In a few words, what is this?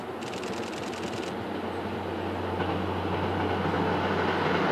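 train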